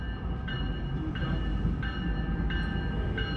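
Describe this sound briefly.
Steady low rumble of an elevated rail car, heard from inside as it rides along.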